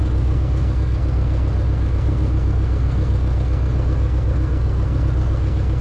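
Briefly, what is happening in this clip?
Single-engine light aircraft's engine and propeller running steadily at taxi power, heard from inside the cockpit.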